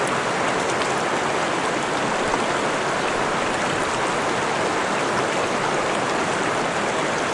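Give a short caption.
Steady rushing of running water, like a stream, holding an even level throughout.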